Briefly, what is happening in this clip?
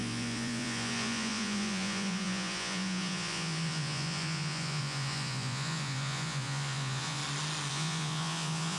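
John Deere Super Farm pulling tractor's turbocharged diesel engine at full throttle under load, its pitch slowly sagging as it pulls down.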